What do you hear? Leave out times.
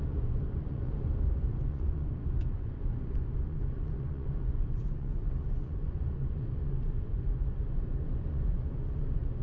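Car driving along a two-lane road, heard from inside the cabin: a steady low rumble of engine and tyre noise with a few faint ticks.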